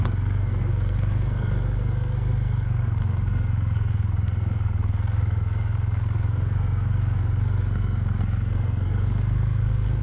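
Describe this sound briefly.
A few faint clicks.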